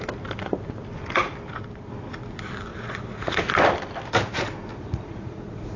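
Handling sounds of clear stamps: light plastic clicks and taps as a clear photopolymer stamp is taken from its plastic sheet and set down in a clear stamping platform, with a few sharper knocks about a second in and around three and a half seconds in.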